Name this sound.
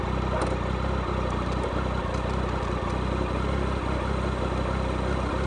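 motorcycle engine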